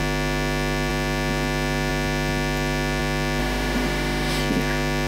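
Steady electrical mains hum with a ladder of evenly spaced overtones, with a faint short sound about three-quarters of the way through.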